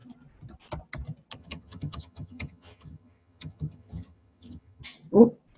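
Computer keyboard typing, in quick runs of keystrokes, faint through a headset microphone. A brief louder sound comes near the end.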